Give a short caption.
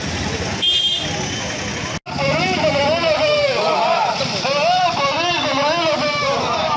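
Marchers' voices shouting slogans in unison, repeated phrase after phrase, over street traffic noise.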